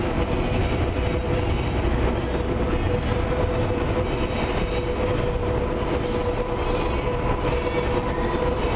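MCL 80 metro train pulling out of the station into the tunnel: a steady rumble of running noise with a steady whine, which a second, higher whine joins about two-thirds of the way through.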